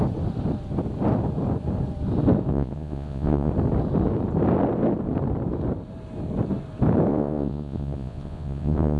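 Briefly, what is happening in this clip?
Engine of a small off-road vehicle running at a low, steady speed over snow, with a faint wavering whine, and wind buffeting the microphone so the level swells and dips.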